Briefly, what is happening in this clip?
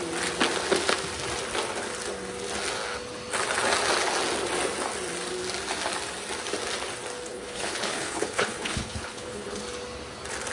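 Upright bagless vacuum cleaner running with a steady motor hum, pushed back and forth over a rug. It sucks up a pile of small rubber bands, hair and debris that crunch and rattle into the dustbin.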